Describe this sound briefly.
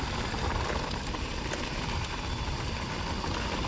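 Mountain bike rolling over a loose gravel and stone track: steady tyre crunch with scattered rattles and knocks from the bike, under a low rumble of wind on the microphone.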